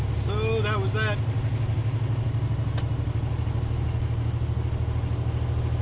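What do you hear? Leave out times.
Inside a semi-truck cab at highway speed.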